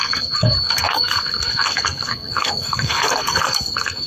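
Small waves lapping and splashing irregularly against the side of an outrigger boat, a few soft slaps a second.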